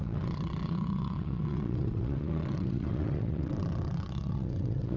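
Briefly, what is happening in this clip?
Yamaha Raptor 700 sport ATV's single-cylinder engine running under way on trails, the engine note shifting up and down with the throttle.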